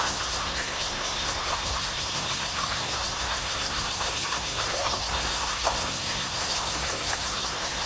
Zhonggua Rd., Puli Township - stream and Cicada sounds
The sound of the stream, Cicada sounds
Zoom H2n MS+XY +Spatial audio
Puli Township, Nantou County, Taiwan